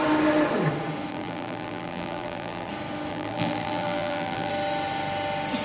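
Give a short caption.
Hydraulic CNC press brake running with a steady pump hum.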